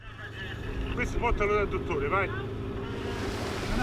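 Several people shouting and calling out over one another above the steady drone of a boat engine. The calls die away after about two and a half seconds, leaving the engine.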